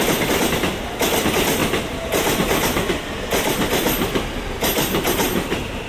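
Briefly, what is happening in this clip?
A train running past.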